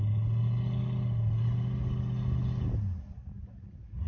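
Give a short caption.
Pickup truck engine held at steady high revs while the stuck truck tries to drive out of deep snow on a tow strap.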